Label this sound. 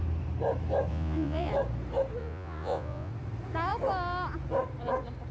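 dog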